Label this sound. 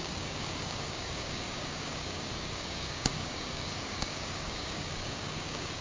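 background hiss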